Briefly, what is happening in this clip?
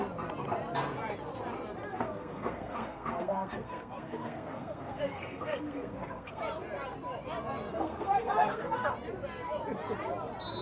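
Several people talking at once in sideline chatter.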